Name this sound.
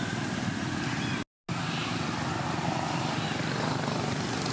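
background noise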